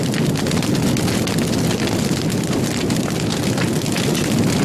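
Dense crackling noise, thick with sharp pops over a low rumble, growing a little louder near the end.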